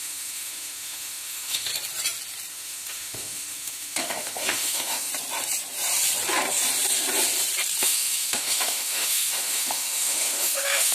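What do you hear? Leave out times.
Oil sizzling steadily around the edges of a thin gram-flour (besan) tomato omelette frying on a hot flat pan (tawa), with a few light clicks scattered through.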